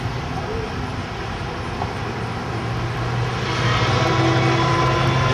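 A moving vehicle's engine and road noise, a steady low hum under a hiss; about three and a half seconds in it grows louder and brighter.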